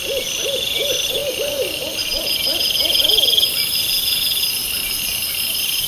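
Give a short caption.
Night-time woodland chorus of calling insects.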